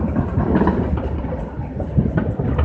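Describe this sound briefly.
Articulated Tatra tram running across a tram junction, its wheels rumbling and clattering over the rail joints and points, with a faint steady whine.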